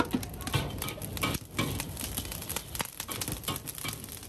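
Irregular clicks and clinks of utensils and dishes being handled, over a steady background hiss.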